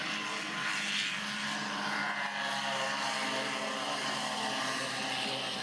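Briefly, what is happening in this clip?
Several junior sedan race cars' engines running at speed as the cars lap, the engine notes wavering up and down continuously.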